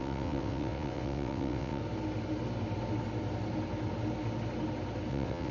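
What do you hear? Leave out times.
Wood lathe running at a steady speed, spinning a resin pen blank while a sanding pad is held against the turning blank; a constant machine hum.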